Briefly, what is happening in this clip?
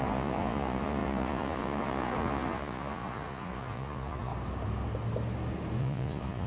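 Street traffic at a signalled intersection: a steady low rumble of car engines and tyres as vehicles wait and pass.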